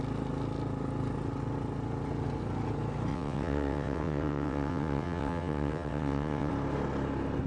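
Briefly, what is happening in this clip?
ATV engine running steadily under way, heard from on board the quad. Its drone steps up and down in pitch several times as the speed changes.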